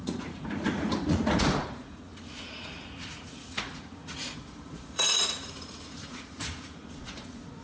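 Refrigerator freezer drawer sliding shut on its runners, the rush building over about a second and stopping about one and a half seconds in. Then a short, sharp clatter, the loudest sound, about five seconds in, with a few light knocks around it.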